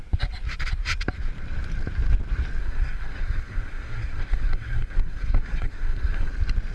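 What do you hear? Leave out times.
Mountain bike rolling fast over a rough gravel trail, picked up by a handlebar-mounted camera: a heavy rumble from the tyres and frame with frequent sharp knocks and rattles over bumps.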